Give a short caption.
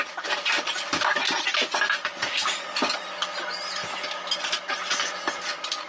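Carpentry on a softwood stud frame: lengths of timber knocked, dropped and shifted.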